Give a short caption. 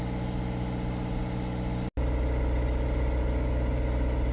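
Motorboat engine running steadily, a low, even drone heard from on board. It jumps abruptly in tone and loudness a few times.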